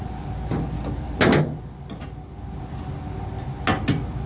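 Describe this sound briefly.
Steady hum of running HVAC equipment, broken by scattered sharp knocks and clicks from parts being handled.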